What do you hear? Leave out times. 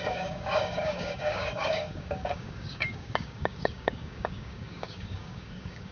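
Sharp clinks and taps of cooking utensils as a cleaver, cutting board and frying pan are handled, over a steady low rumble of wind on the microphone.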